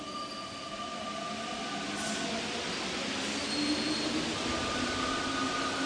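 Paris Metro train passing by: a dense rumble of wheels and running gear with steady whining tones over it, building to its loudest a little past the middle.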